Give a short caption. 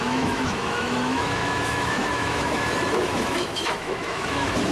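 Front-loading garbage truck with a Heil body, its engine revving and falling in pitch as the hydraulic forks raise a dumpster up over the cab to tip it into the hopper.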